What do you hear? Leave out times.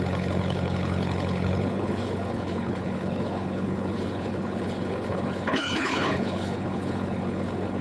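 Engine-driven generator running steadily.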